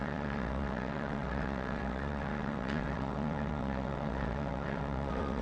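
Monarch 10EE toolmaker's lathe running steadily with the carriage under power feed, taking a thread-cutting pass: an even machine hum with a couple of steady tones. A light click about two and a half seconds in.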